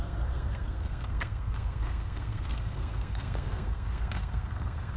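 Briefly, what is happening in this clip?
Tea bushes being hand-picked: a scatter of sharp little snaps and clicks as the tender shoots are plucked, with leaves rustling, over a steady low rumble.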